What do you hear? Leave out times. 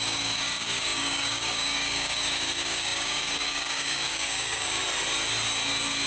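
Esky Belt CP electric radio-controlled helicopter running and hovering: a steady high-pitched whine of the motor and drive over a lower rotor hum that wavers slightly as it holds its hover.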